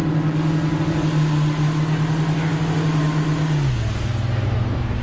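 Twin 60 hp outboard motors driving a speedboat at speed: a steady engine note that drops to a lower pitch about three and a half seconds in.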